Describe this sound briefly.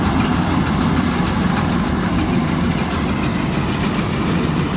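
Kubota DC-105X rice combine harvester running steadily as it cuts and threshes rice, its diesel engine and machinery giving a dense, even drone.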